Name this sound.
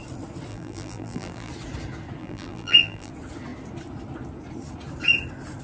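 chirp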